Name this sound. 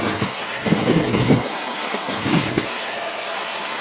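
microphone noise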